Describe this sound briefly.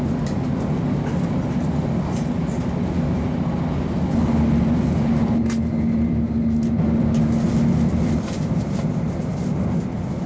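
Steady running noise of a Nozomi Shinkansen bullet train at speed, heard inside the passenger cabin: an even rumble and hiss.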